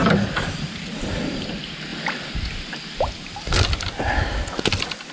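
Water lapping and dripping around a small fishing boat, with a couple of short sharp knocks near the end.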